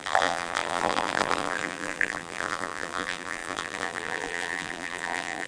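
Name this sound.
pouring liquid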